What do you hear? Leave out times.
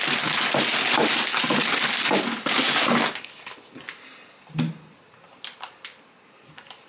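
Thin clear plastic packaging bag crinkling as hands open it and pull out the parts.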